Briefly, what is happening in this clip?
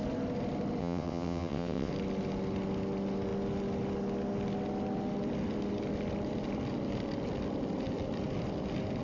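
Several motorcycle engines running together at a steady cruise, their pitches mostly holding level with small rises and falls.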